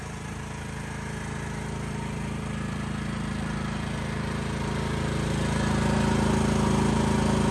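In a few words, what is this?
excavator engine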